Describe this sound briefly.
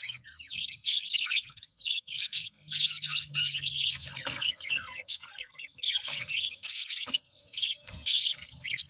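Budgerigars chattering in a nest box: a dense, rapid run of high chirps and calls with only brief gaps.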